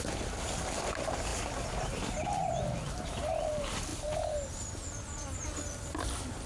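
A dove cooing: three or four arching notes in a row, followed by a quick, high twitter from a small bird, with a few sharp clicks in between.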